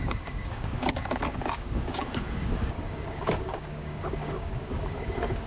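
Irregular clicks and knocks of hand work on a car, over a steady low rumble.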